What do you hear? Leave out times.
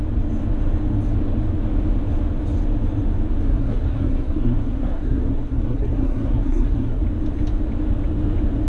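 Steady in-cab drone of a Mercedes-Benz Sprinter 519 CDI minibus cruising at motorway speed: its V6 diesel engine running with tyre and wind noise. It is a deep rumble with a steady low hum on top.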